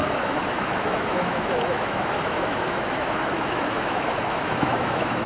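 Shallow rocky stream trickling faintly and steadily over stones, with one sharp click near the end.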